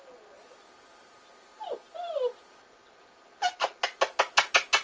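German Shepherd puppy giving two short, wavering whimpers about two seconds in. Near the end come a quick run of about eight sharp clicks, several a second.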